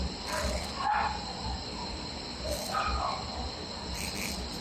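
Steady high-pitched trilling of insects, with a few brief, fainter sounds in between.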